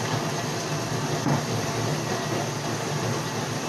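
Dishwasher running in the background, a steady hum and hiss, with one sharp knock about one and a half seconds in as a drinking glass is set down on a wooden table.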